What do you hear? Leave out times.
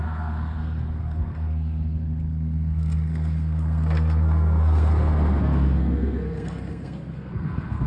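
A road vehicle passing close by on the road.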